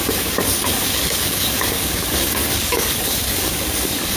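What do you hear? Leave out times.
Wooden spatula stirring a ground spice paste frying in oil in an aluminium pot, scraping and knocking against the metal in frequent, irregular clicks over a steady sizzle.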